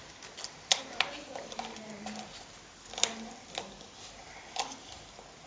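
Hands pressing duct tape around the spout of a plastic funnel and handling the funnel: a few faint crinkles and clicks, spaced a second or so apart.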